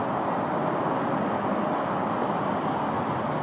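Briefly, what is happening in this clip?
Douglas DC-3's twin radial piston engines running throttled back as it lands and rolls along the runway, a steady even noise with no distinct bangs or squeals.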